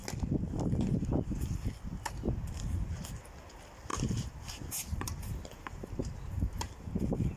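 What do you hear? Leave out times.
Tennis balls struck by rackets during play on a clay court.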